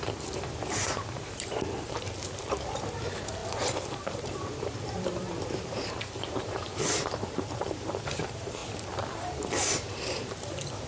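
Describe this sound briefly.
Close-miked eating sounds: chewing and lip smacks of a person eating chicken biryani rice by hand.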